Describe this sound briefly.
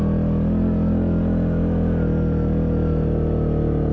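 Single-cylinder ATV engine pulling away from a slow, pulsing chug.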